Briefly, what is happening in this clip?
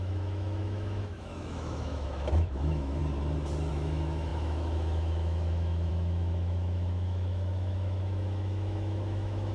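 Straight-piped Detroit Diesel Series 60 12.7-litre inline-six in a truck, heard from inside the cab.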